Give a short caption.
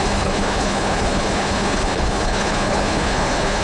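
Steady background hiss and low hum picked up by a desktop recording microphone.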